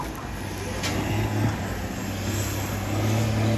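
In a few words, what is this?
engine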